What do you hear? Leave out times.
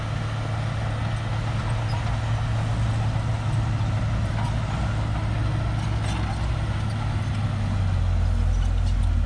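Crawler bulldozer's diesel engine running steadily under working load.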